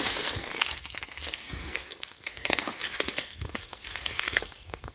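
Footsteps crunching on loose rock and gravel, about one step a second, with some handling rustle from the camera.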